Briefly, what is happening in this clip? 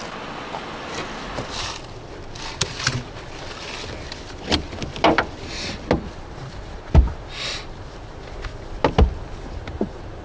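Handling noises in a car: a dozen or so scattered knocks and clicks against the door and interior, with clothing rustling, as a limp body is pulled across the seat.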